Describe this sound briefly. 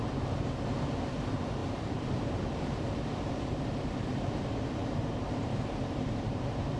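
Steady road and engine noise inside the cabin of a 2003 Acura MDX moving at highway speed: a low, even rumble.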